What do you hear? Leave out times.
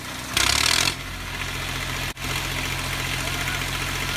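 Recorded vehicle engine sounds laid over toy vehicles. First a steady idling engine.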